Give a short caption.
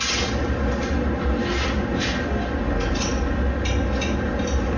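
Metal exhaust parts clanking on a steel checker-plate workbench.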